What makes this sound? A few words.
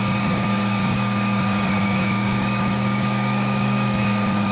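electric polisher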